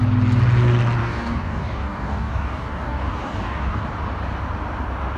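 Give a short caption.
Distant diesel locomotives droning steadily as a train approaches down the line.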